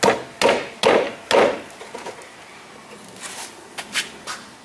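Four sharp knocks about half a second apart as the rear wheel and tire of a Honda ATC70 are pushed and knocked onto the splined axle hub, each with a short ring, followed by a few faint clicks.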